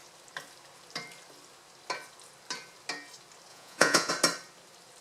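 Wooden spoon stirring a thick coconut-cream sauce in a stainless steel sauté pan, scraping and knocking against the pan every second or so, with a quick run of several louder knocks about three and a half seconds in.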